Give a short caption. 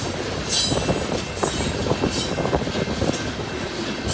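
Loaded coal cars of a freight train rolling past, their steel wheels rumbling on the rails with frequent irregular sharp clicks and high squeaks.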